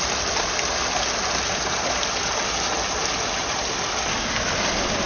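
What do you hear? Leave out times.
Steady rush of splashing water in a pond crowded with sturgeon and carp churning at the surface.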